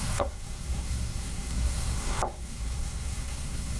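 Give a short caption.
A 210 mm Hatsukokoro (Yoshikane) SKD gyuto slicing through a raw potato.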